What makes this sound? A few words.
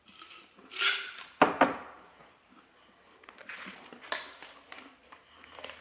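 tableware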